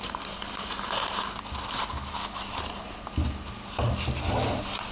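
Folded origami paper rustling and crinkling as hands slot square paper units into a cube, with scattered small clicks and a few dull bumps around three and a half seconds in.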